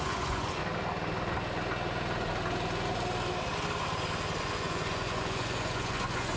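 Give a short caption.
Small gasoline dirt bike engine running steadily at an even low pitch, without revving.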